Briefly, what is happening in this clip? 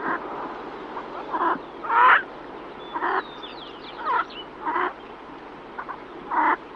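Female yellow-billed pintail calling to her ducklings.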